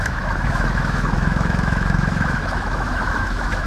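Shallow floodwater rushing steadily through a narrow channel and splashing around a wader's legs, with a low hum for about a second in the middle.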